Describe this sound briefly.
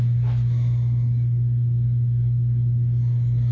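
Steady low electric hum with faint higher overtones, unchanging in pitch and level throughout.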